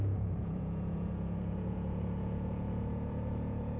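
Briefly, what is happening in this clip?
Honda Transalp XL750's 755 cc parallel-twin engine running steadily under way at around 87 km/h, with wind noise.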